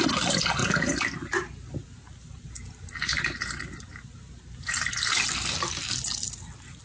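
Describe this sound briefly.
Fizzy kombucha pouring from a plastic pitcher through a plastic funnel into a glass swing-top bottle, in about four short pours with pauses between them while the foam settles in the neck.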